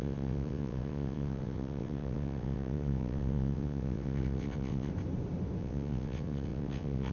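Low, steady rumble of a car's engine and tyres heard from inside the cabin as it drives slowly, with a few faint clicks in the second half.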